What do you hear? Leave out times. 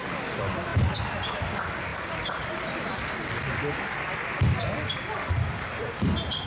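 Table tennis rally: the ball clicking sharply off bats and table, several hits at an uneven pace, over a steady murmur of voices from the hall.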